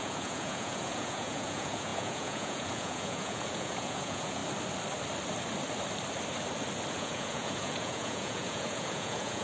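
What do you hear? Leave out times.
Small mountain stream running steadily over rocks and through little cascades: an even, unbroken rush of water.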